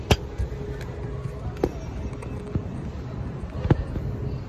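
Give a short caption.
Phone-handling noise.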